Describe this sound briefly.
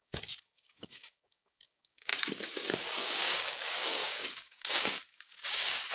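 A few crackling steps on dead palm fronds.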